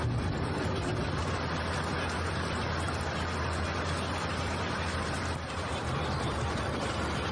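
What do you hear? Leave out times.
Subliminal background track: a steady rush of wind and water noise over a low, even hum, masking quietly layered affirmation voices.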